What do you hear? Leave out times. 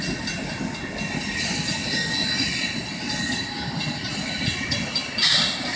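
CSX freight train's tank cars rolling past: a steady rumble and clatter of wheels on rail, with thin high-pitched squeals from the wheels.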